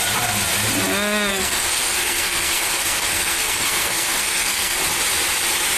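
Ground spice paste sizzling steadily as it fries in oil in a pan. A short pitched call that rises and falls sounds about a second in.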